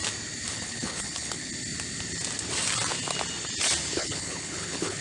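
A few short rustles and crackles of a plastic grafting strip being handled and wound around a coffee stem, the loudest a little under four seconds in, over a steady high hiss of insects.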